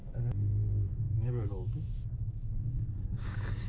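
Opel Astra's engine running steadily at low revs, heard as a low hum from inside the cabin. There is a short click about half a second in and a brief burst of hiss near the end.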